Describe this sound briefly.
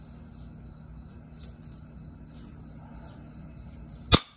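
Copper-tipped pressure flaker working the edge of a jasper preform.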